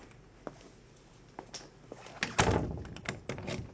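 A door being handled: scattered light clicks and knocks, with a heavier thud about two and a half seconds in.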